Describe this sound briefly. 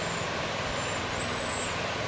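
Steady rush of a shallow creek flowing over rocky riffles.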